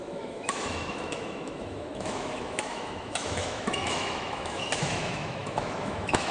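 Badminton rackets striking shuttlecocks in a large sports hall, sharp echoing cracks at irregular intervals about once a second, with short high shoe squeaks on the court floor and a low murmur of voices.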